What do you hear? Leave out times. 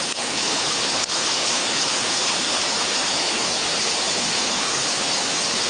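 Tall waterfall plunging down a cliff face: a loud, steady rush of falling water that doesn't change.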